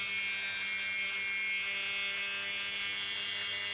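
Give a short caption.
Rubi TC-125 electric tile saw running on a Slim Cutter guide rail, its disc cutting a thin strip along the length of a large tile slab: a steady motor whine with cutting noise, its pitch shifting slightly now and then.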